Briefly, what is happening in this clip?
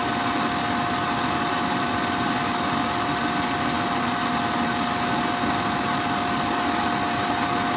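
Electric podiatry drill with a fine burr running at constant speed, a steady whine over a hiss, as it grinds down thick heel callus.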